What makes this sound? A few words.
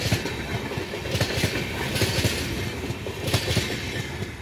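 train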